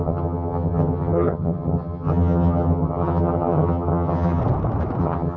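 Hurricane wind and driving rain blowing across the microphone, a steady low rumble of noise. A short falling whistle comes about one and a half seconds in, followed by a brief dip.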